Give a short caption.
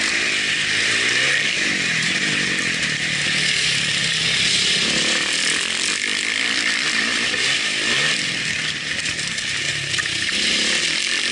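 Motocross bike engine heard on board at racing speed, revving up and down again and again as the rider accelerates and shifts through the corners, over a steady rush of wind noise.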